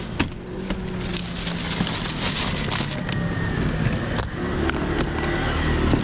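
Clicks and knocks of a folding plastic delivery box's lid being opened and shut, over a steady street traffic noise.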